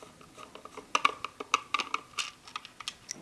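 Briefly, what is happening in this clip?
Small Phillips screwdriver loosening the battery-compartment screw in a plastic SimpliSafe base station: scattered light clicks and scrapes.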